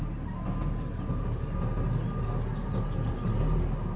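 JCB backhoe loader's diesel engine running steadily as it works, while its front loader bucket of soil is lifted over the dump truck and tipped.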